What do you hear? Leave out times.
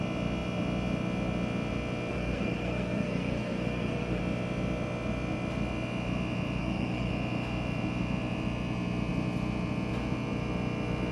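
A small engine running steadily.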